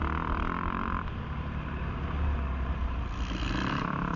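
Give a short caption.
Dirt bike engine being ridden hard on a motocross track.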